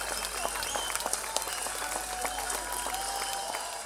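An audience applauding, many hands clapping, with voices in the crowd, beginning to fade out near the end.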